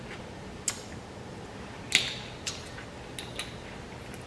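A few light clicks and taps as a fork is set down on a tray and a plastic water bottle is picked up and handled at the mouth. The sharpest click comes about two seconds in, with smaller ticks after it.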